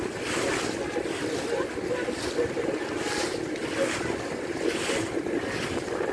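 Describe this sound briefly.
Motorboat under way on a lake: a steady engine drone with water rushing and slapping at the hull, and wind buffeting the microphone in repeated gusts.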